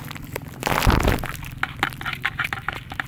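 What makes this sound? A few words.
crabs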